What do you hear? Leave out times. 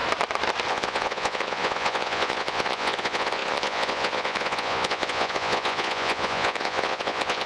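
Fireworks crackling: a dense, steady rattle of many small pops.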